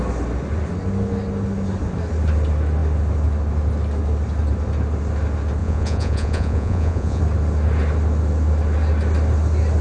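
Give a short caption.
Diesel engine of a class 648 LINT railcar running hard under full throttle, a steady low drone heard in the driver's cab as it pushes through snow-drifted track.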